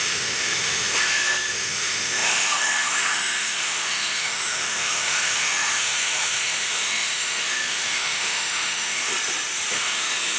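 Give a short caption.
Train rolling past close by: a loud, steady hiss and rumble of steel wheels on the rails, with faint squealing tones at times.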